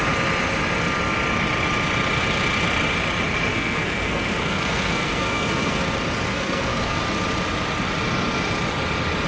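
A car's air conditioning blowing hard inside the cabin, a steady rush of air with a faint constant whine, over the engine running.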